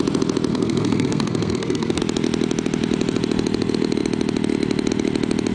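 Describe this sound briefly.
Homelite 30cc two-stroke string-trimmer engine, converted to power a giant-scale RC model airplane and fitted with a larger Walbro carburetor and a Pitts-style muffler, running steadily with a fast, even rattle.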